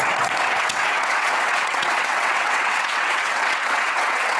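Studio audience applauding, starting at once and holding steady.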